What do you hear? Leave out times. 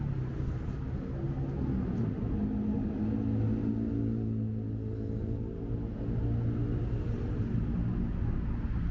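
Street traffic: motor vehicles running and passing close by in a steady loud rumble.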